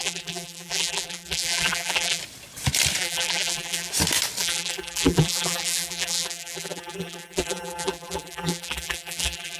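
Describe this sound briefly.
Packaging being crinkled and torn while an iPad box is unwrapped and opened: irregular plastic-and-paper crackling.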